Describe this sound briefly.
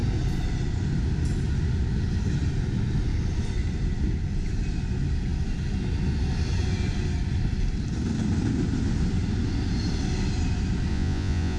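Double-stack intermodal freight train rolling past: a steady rumble and clatter of steel wheels on rail as the container and trailer cars go by.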